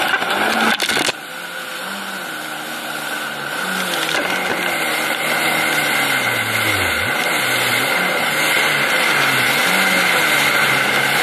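Jet ski engine running under a tow, its pitch sliding up and down as the throttle changes and dipping low about seven seconds in, over a wash of water and wind noise. The sound drops suddenly in loudness about a second in.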